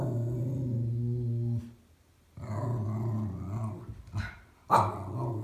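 American Eskimo Dog growling: three long, low growls of about a second and a half each, the third breaking in suddenly and loudest. It is a wary growl at something on the stairs that the dog is unsure of.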